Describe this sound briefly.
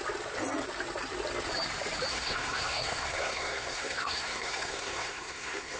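Water trickling and running steadily.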